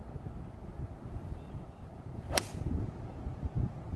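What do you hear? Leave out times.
A golf iron striking the ball off the tee.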